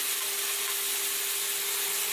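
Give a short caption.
Beef muthi kababs sizzling steadily in hot oil in a karahi, with a few faint clicks of a metal spoon as they are turned over. A steady low hum runs underneath.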